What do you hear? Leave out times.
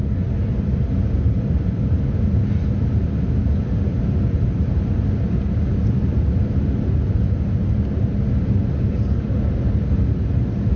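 Steady low rumble inside the cabin of a Boeing 787-8: its Rolls-Royce Trent 1000 engines and the airflow during the climb, with a few steady hums on top.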